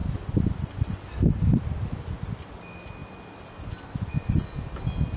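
Wind gusting on the microphone, in irregular low rumbles. A few thin, high ringing tones sound faintly near the middle.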